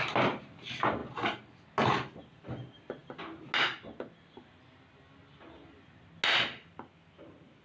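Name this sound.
knife and soap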